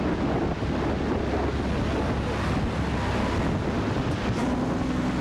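Loud, steady rushing noise of wind buffeting the camcorder microphone.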